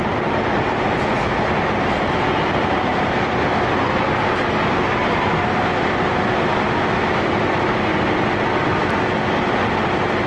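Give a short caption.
Train running.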